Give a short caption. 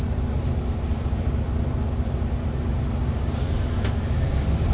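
Mitsubishi Fuso Aerostar city bus's diesel engine idling steadily while the bus stands at a stop.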